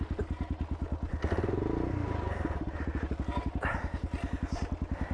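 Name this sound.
motorcycle engine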